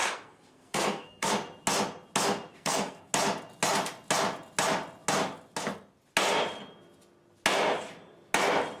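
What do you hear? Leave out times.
A hammer strikes the edge of a sheet-metal panel clamped under angle iron, bending the edge over by hand in place of a sheet metal brake. The blows come in runs of quick strikes with short pauses between them, and each strike rings metallically.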